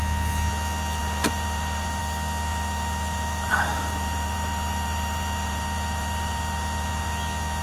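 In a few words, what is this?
grinder motor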